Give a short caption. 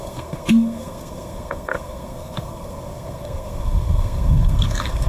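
Liquid being poured, with several sharp clicks and knocks of a bottle or glass.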